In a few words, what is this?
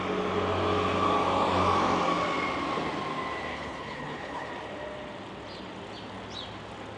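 car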